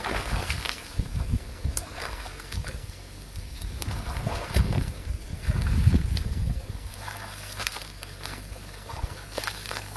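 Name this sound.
wading water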